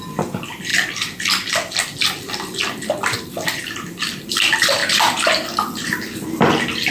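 Silicone whisk beating thin liquid in a glass bowl: quick irregular splashing and sloshing strokes, with a sharper knock against the bowl a little before the end.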